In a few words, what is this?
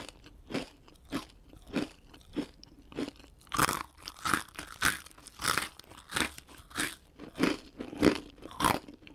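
chewing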